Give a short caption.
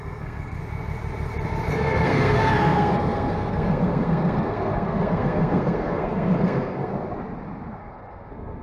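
Class 749 diesel locomotive hauling a passenger train past.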